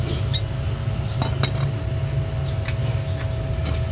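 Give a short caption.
A steady low hum with a constant tone above it runs throughout, under scattered sharp metallic clinks of a wrench on the bolts of a Vespa's clutch cover.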